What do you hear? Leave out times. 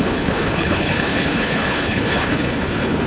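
Boeing 747-400 Dreamlifter's four jet engines at takeoff power: a steady rushing engine noise with a faint high whine, fading gradually as the aircraft climbs away.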